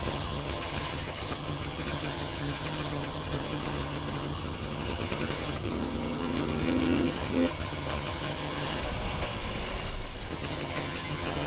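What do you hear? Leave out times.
Dirt bike engine running under way, its pitch climbing in short spurts several times as the throttle is opened, over a constant heavy rumble of wind and ride noise on the on-board microphone.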